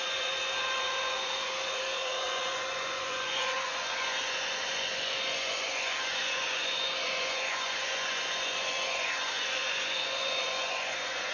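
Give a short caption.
Revlon Salon hair dryer and styler (hot-air paddle brush) running steadily with a constant fan whine as it is pulled through the hair.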